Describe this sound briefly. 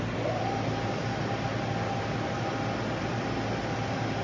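Steady hum of factory machinery.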